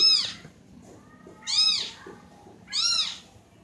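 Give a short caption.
Kitten meowing repeatedly.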